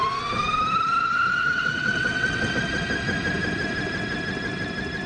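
A mechanical whine spinning up: it starts from a click, climbs steeply in pitch, then holds a steady high note and slowly fades.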